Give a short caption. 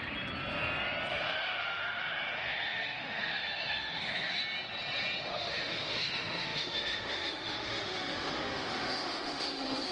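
Avro Vulcan XH558's four Rolls-Royce Olympus turbojets on a low display pass.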